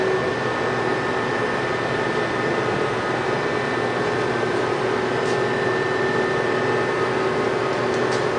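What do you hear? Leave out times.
Millport Rhino III CNC bed mill running a program: its inverter-driven spindle turns at speed with a steady hum and a high, even whine. A few faint ticks come through along the way.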